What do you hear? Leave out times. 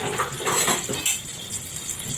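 Oil heating in a nonstick frying pan on a gas burner: a faint steady hiss with a few small pops and ticks.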